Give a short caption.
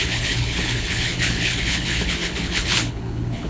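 Clear plastic shrink wrap from a vinyl record, crinkled and crumpled by hand right up at the microphone.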